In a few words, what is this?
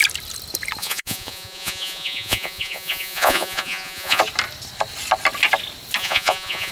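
water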